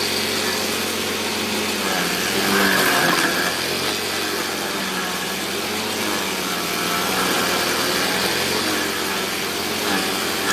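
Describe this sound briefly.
Stump grinder's petrol engine running under load while its cutter wheel grinds out a golden cane palm stump, the engine note wavering as the wheel is swept.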